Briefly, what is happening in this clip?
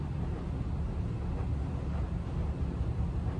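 Berlin S-Bahn Class 480 electric train heard from inside the passenger car while running: a steady, loud rumble of wheels on the track.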